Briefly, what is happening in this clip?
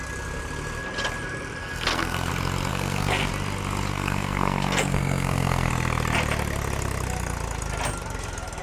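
Diesel engines of a JCB backhoe loader and a farm tractor running; the tractor engine runs steadily under load as it tows a trailer full of soil. Several sharp knocks and rattles cut through.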